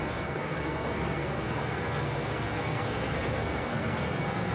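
Steady background rumble and hiss, strongest in the low range, with no distinct events.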